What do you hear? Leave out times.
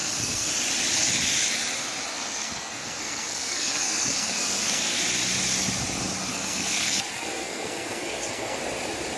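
Cars driving slowly through a flooded street, tyres swishing through the standing water over a steady engine hum.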